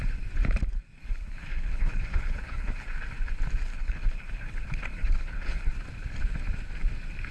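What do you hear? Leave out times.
Wind buffeting a helmet-mounted camera's microphone, over the rumble, rattle and knocks of a mountain bike riding fast on a rough, rocky track.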